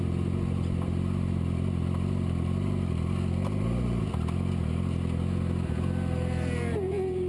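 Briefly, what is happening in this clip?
Sport motorcycle engine running at a steady moderate speed, heard from a camera mounted on the bike.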